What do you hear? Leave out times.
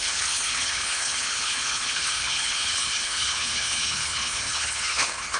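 Electric drill fitted with an abrasive wheel, running steadily to clean the water pump gasket surface on the engine. It gives a steady whine with a hiss above it.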